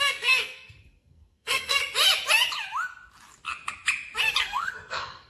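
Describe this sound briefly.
Indian ringneck parakeet chattering: high, squeaky calls that bend quickly up and down in pitch, coming in about six bursts with short pauses between.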